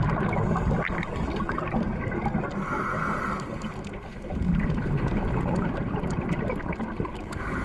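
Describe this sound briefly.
Underwater sound of a diver breathing.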